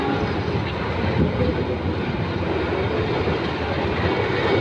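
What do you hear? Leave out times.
Loaded flat wagons of a freight train rolling across a railway bridge, with a steady rumble and clatter of wheels on rail.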